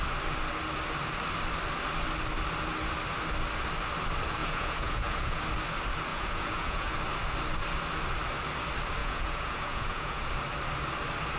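Steady background noise with no speech: a low rumble with a hiss above it.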